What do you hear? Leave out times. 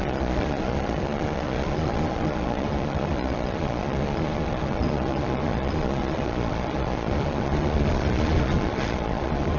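Scania L94UB single-deck bus heard from inside the saloon while under way: its 9-litre five-cylinder diesel pulls with a steady drone over road rumble, body rattles and occasional knocks.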